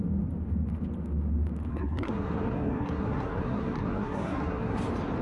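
Steady low rumble of an Airbus A320neo's cabin: engine and airflow noise, with a broader hiss filling in from about two seconds in.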